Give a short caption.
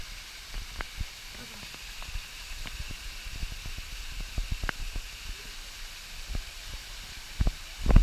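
Waterfall rushing, heard from behind the falling water as a steady hiss, with many sharp ticks and splats of spray hitting the action camera's housing.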